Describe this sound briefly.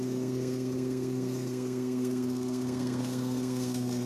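Push lawnmower's small engine running steadily at full speed, spinning a fan impeller in place of the blade, with a rush of air blowing from its chute.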